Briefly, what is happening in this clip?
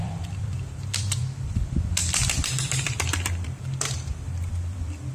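Crackling clicks of a plastic candy wrapper being handled and torn open.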